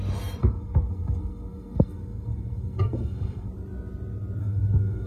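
A metal icing spatula spreading cream cheese frosting on a cake, with a few light clicks and taps against the glass cake plate and frosting bowl, over a steady low hum.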